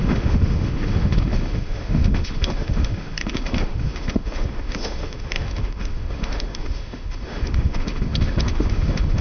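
Mountain bike riding fast down a dirt forest singletrack: wind buffeting the microphone, with knobby tyres rolling over dirt and fallen leaves. Many sharp clicks and rattles come from the bike as it jolts over bumps and roots.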